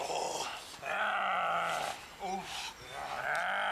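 Belgian Malinois growling while it grips a decoy's bite sleeve: two long growls, the first starting about a second in and the second near the end.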